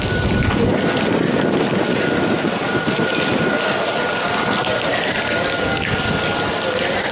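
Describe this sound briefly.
Steady rain pattering, a dense haze of small drop ticks.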